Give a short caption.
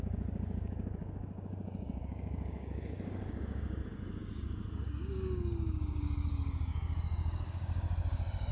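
Tandem-rotor CH-47 Chinook helicopter flying overhead: a fast, steady beat of rotor blades under a sweeping, phasing whoosh.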